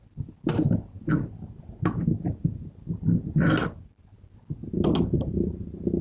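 Fingers handling a miniature sponge cake in a tiny ceramic bowl, with soft knocks and three small, bright clinks of the little dishes. Near the end the cake is set down into a small glass bowl with a soft rustle.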